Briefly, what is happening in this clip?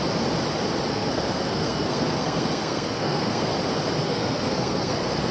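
Steady rush of flowing stream water, an even, unbroken noise.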